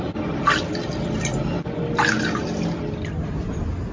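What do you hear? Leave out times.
Water poured from a bowl into a stainless steel pressure cooker, landing in a series of separate splashes and drips.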